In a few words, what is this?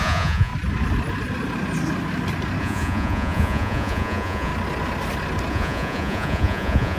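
vehicle engine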